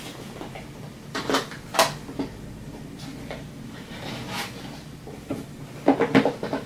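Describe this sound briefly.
Canvas tote bag rustling and being handled as items are packed into it, with short, irregular soft knocks.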